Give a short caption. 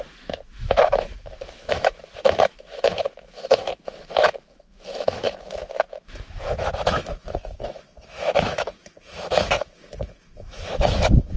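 Knife chopping vegetables on a cutting board.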